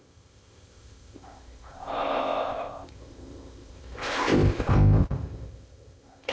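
A door creaking open on its hinges for about a second, then a loud dull thump a couple of seconds later, with a shorter knock at the very end.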